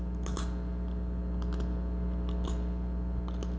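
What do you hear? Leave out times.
A person eating Dungeness crab.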